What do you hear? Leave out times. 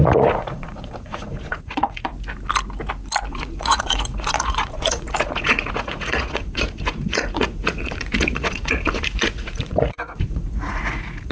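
Close-miked eating sounds.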